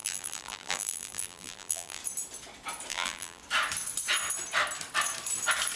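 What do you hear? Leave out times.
Small dog whimpering and yipping in many short, quick bursts.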